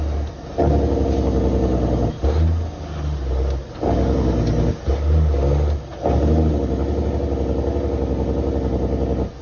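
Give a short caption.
Caterpillar C-15 inline-six diesel of a truck pulling through the gears of an 18-speed transmission, heard from inside the cab. The engine note climbs in pitch and cuts off at each gear change.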